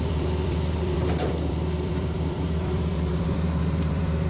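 Tata Hitachi Zaxis 220 LC excavator's diesel engine running steadily under working load while the machine digs and lifts a bucket of soil. A single brief sharp noise comes about one and a half seconds in.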